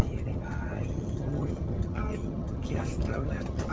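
A car radio broadcast, a voice from an advert or show, plays inside a moving car's cabin over the steady low rumble of engine and road.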